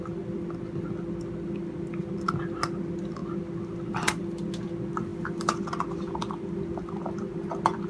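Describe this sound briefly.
Corgi puppy chewing and gnawing on a treat held in a hand: irregular crunches and clicks of teeth, a few louder ones here and there. A steady low hum runs underneath.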